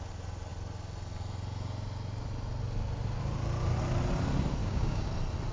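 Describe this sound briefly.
Honda CBR500R's parallel-twin engine running steadily as the bike rides along.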